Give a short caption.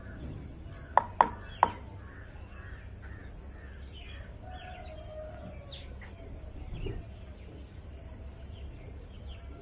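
Small bird pecking at its reflection in a motorcycle's rear-view mirror.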